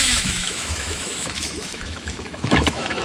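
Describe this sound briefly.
A cast with a Lew's Speed Spool baitcasting reel: a quick swish as the rod comes forward, with the spool whirring and falling in pitch as it slows.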